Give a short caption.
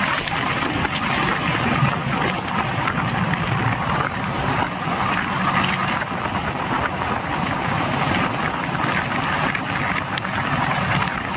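Express train of LHB coaches running at speed: a steady rumble of wheels on the rails with rushing air.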